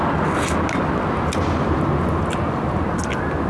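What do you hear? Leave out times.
Cooked lobster shell cracking and snapping as the legs are broken apart by hand.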